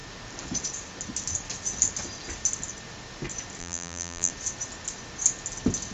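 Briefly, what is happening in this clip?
Small dog chewing and tossing a toy on carpet: faint clusters of sharp clicks from teeth on the toy, with a few soft thumps.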